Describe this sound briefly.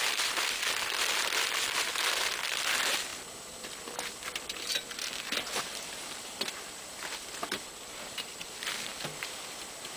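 Dry soil amendment poured from a sack into a wheelbarrow.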